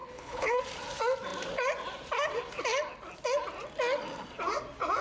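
California sea lions barking: a steady run of short, honking barks, about two a second, with more than one animal calling and some barks overlapping.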